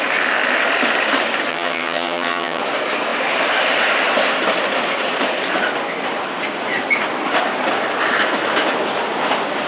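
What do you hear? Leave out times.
Container freight train's loaded wagons rolling past in a continuous rumble, wheels clicking over the rail joints. Brief wheel squeals come and go.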